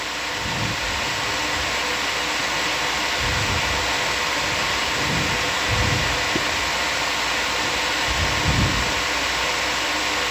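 Steady hiss of background noise with a faint hum running through it, and a few soft low rumbles now and then.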